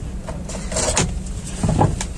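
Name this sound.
car interior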